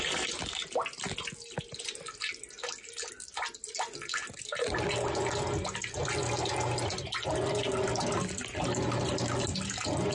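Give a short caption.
Top-loading washing machine with an agitator.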